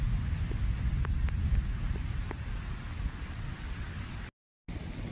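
Heavy rain: a steady noisy wash with a deep rumble underneath and a few sharp ticks. It cuts out for a moment about three-quarters of the way through, then a steady rushing noise resumes.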